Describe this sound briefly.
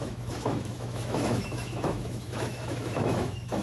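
Boxing-glove punches landing at an irregular pace as several pairs spar.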